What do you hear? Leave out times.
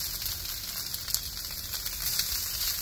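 Raw bacon strips sizzling on a hot carbon steel griddle: a steady hiss with small crackles scattered through it.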